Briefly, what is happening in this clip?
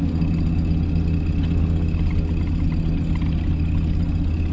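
Outboard motor of an inflatable boat running at a steady cruising speed, a constant low drone.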